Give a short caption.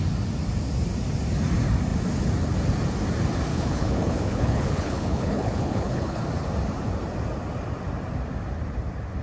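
Heavy surf from a large swell breaking on a sandy beach: a continuous crashing wash of waves with a deep rumble.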